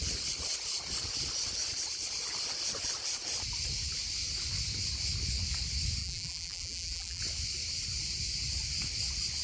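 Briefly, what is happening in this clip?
Crickets chirping in a steady, high, pulsing chorus.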